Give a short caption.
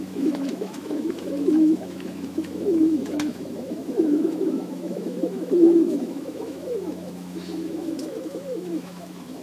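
A flock of Macedonian Dunek pigeons cooing, with many overlapping coos and a few sharp clicks among them.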